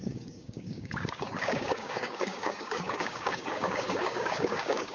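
Water sloshing and splashing in a plastic basin as a hand scrubs a toy under the water. It starts about a second in and goes on irregularly until near the end.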